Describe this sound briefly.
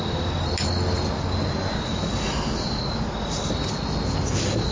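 Small sharp clicks and taps from handling a threaded shift-cable fitting and a tube of RTV sealant.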